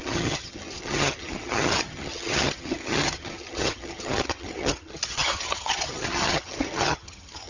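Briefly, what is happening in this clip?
Biting and chewing of frozen shaved ice, a dense, rapid crunching crackle.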